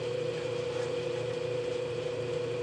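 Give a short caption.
Brastemp Baby BLK20 top-loading washing machine in its spin cycle, spinning out a rug: the motor and basket run with a steady whining hum.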